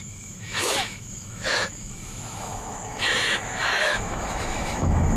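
A woman sobbing: five short, breathy gasps and sniffles over a steady chirr of crickets. A low rumble comes in near the end.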